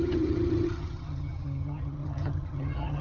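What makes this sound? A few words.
car engine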